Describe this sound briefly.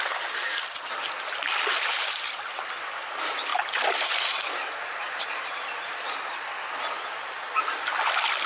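A hooked sea bass splashing and thrashing at the water's surface in repeated irregular bursts as it is reeled in on a spinning rod, with a faint rapid ticking underneath.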